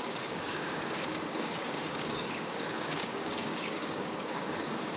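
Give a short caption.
Steady background hiss with no distinct events.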